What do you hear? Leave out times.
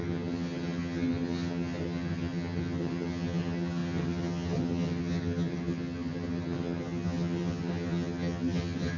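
Freight train's hopper cars rolling past at close range: a steady rumble of steel wheels on rail.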